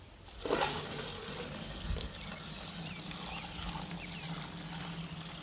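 Old, contaminated gasoline poured from a plastic bucket through a funnel into a plastic gas can: a steady stream of liquid that starts about half a second in and runs on evenly.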